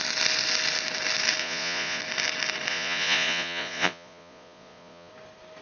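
Stick welding: the electrode's arc crackles and hisses steadily on steel, then cuts off suddenly about four seconds in as the arc is broken.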